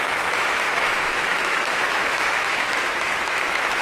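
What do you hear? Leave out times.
Audience applauding, breaking out suddenly and continuing as steady, dense clapping.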